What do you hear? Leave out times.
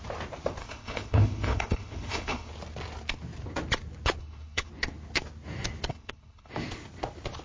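A horse's hooves scuffing and striking on gravel as it rears and pulls back on the lead rope: a scatter of sharp clicks and knocks.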